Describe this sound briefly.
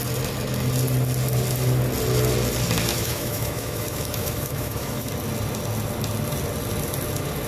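Stick-welding arc from a 2.5 mm electrode burning steadily at about 103 A on a Classic ARC 200E inverter welder.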